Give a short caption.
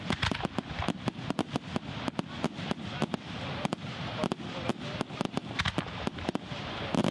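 Aerial fireworks going off in a rapid, continuous barrage of bangs and crackles.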